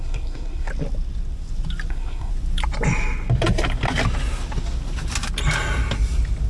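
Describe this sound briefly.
Plastic soda bottle being handled and set down inside a car.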